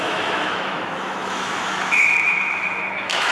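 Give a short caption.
Ice hockey game sounds in an arena: skates and sticks on the ice over a steady rink hum.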